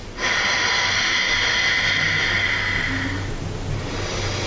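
A woman's slow, audible breathing through the nose: one long breath lasting about three seconds, followed by a softer one.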